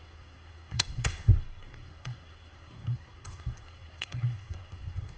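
Computer keyboard keys tapped in irregular, scattered clicks while a block of code is selected and re-indented.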